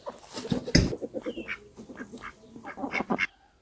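Chickens clucking and calling in short notes as they forage, with a low thump about a second in. The sound cuts off suddenly shortly before the end.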